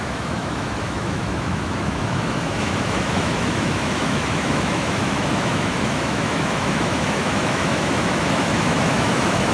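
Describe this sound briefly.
Ocean surf breaking and washing up a sandy beach.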